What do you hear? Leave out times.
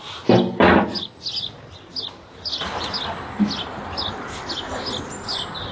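Small birds chirping on and off.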